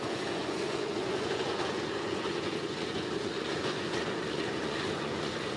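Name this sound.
aircraft engine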